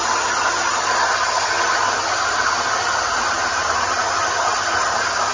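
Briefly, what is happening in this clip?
Water spraying from a garden hose.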